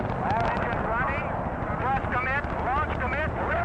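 Saturn I rocket's engines firing at launch: a steady, heavy low rumble, with a voice talking over it.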